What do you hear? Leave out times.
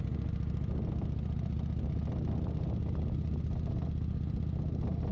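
Kawasaki Vulcan 900's V-twin engine running as the motorcycle cruises at low speed.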